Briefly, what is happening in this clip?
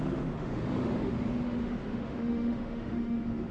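Street traffic.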